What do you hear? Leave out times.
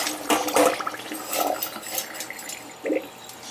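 Rinse water and dried white beans poured from a glass bowl into a metal mesh strainer.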